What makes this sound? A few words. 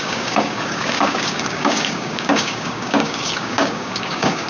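footsteps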